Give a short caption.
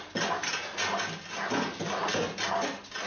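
Steel gland nut on a Moffett forklift lift cylinder being unscrewed by hand.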